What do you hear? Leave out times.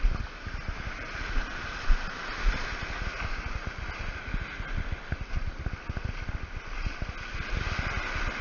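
Ocean surf breaking and washing over the shoreline, swelling and fading, with wind buffeting the microphone.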